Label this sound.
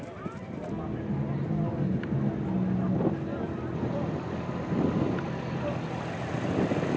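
utility vehicle engine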